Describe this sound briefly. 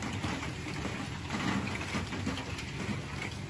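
Sand-fried crackers (kerupuk pasir) scraping and rattling in hot sand inside a metal frying drum as they are stirred with a metal rod and scooped out, over a steady low hum.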